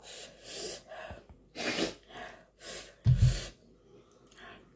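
A woman's sharp, breathy gasps and puffs of breath through the mouth, about seven in quick succession, with a low thump about three seconds in.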